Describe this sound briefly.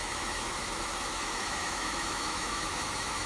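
Handheld hair dryer running steadily, blowing hot air onto a twisted lock of wet hair.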